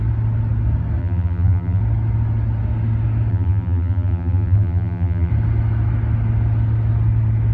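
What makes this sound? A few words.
low hum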